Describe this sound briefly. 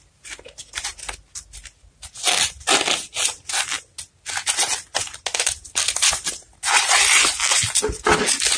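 Rubber-coated work gloves rubbing and crinkling against a Huawei lithium-ion phone battery as it is handled and turned over.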